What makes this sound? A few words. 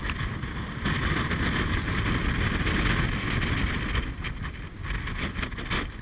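wind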